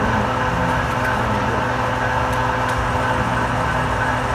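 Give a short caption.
Milltronics ML15 CNC lathe running, its spindle turning a workpiece with a steady hum and several held whining tones.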